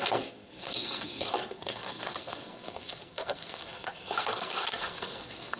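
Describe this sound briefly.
Padded nylon fabric and webbing of a Makita two-shoulder trimmer harness rustling and rubbing as it is handled, with now and then a sharper tap or click.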